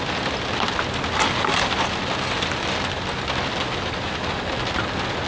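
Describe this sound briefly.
Steady rain falling on the truck bed's camper shell, heard from inside.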